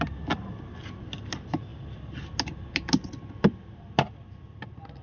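A screwdriver clicking and tapping against the plastic trim around a Range Rover's interior door handle as a small cover is pried off: light, irregular clicks, about ten of them, thinning out in the last second or so.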